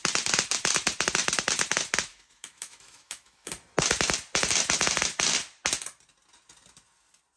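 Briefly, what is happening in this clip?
A row of small ground fireworks going off.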